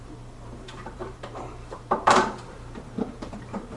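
Light clicks and knocks of things being handled on a workbench, with one louder, short scrape or clatter a little past halfway. A steady low hum runs underneath.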